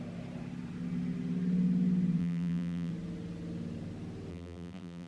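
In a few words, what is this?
hum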